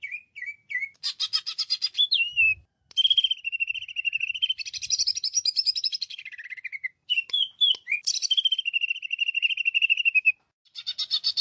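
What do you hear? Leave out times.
Cucak ijo, a green leafbird, singing in varied phrases.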